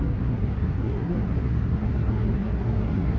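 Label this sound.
ambient noise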